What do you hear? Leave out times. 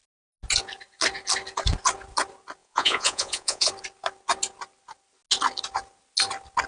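Close mouth sounds of people eating fried chicken feet with their fingers.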